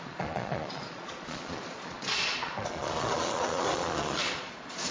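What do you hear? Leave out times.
Chain hoist on a jib crane lowering its hook, the chain rattling and clicking as it pays out.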